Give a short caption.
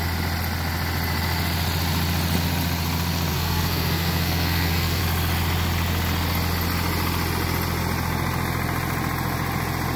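Ford 3000 tractor's three-cylinder engine running steadily as the tractor drives, with a low, even engine note.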